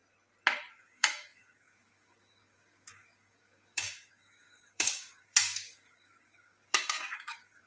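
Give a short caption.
A metal slotted spoon knocking and clinking against a stainless steel serving tray while scooping biryani: about eight sharp clanks, spaced irregularly, some in quick pairs.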